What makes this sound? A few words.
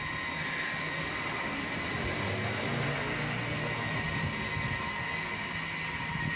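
machine hum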